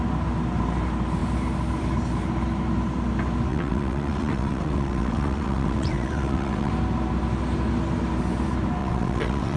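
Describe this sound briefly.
JCB backhoe loader's diesel engine running steadily while the backhoe arm digs out soil and roots. There are a few faint knocks.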